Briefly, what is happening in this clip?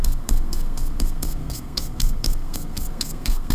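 Flat paintbrush with a nearly empty load of acrylic scrubbing and dabbing across taped paper: an irregular run of dry, scratchy strokes.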